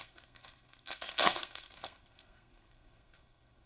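Foil wrapper of a trading-card pack being torn open and crinkled in the hands, the crackling busiest in the first two seconds with the loudest rip about one and a half seconds in, then dying down to faint handling of the cards.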